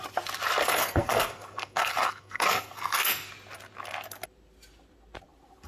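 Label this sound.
metal fittings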